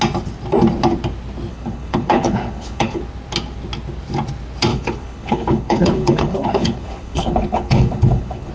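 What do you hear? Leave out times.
Irregular metallic clicks and clinks of Corvette parking brake shoes and their hardware being handled and fitted against the backing plate.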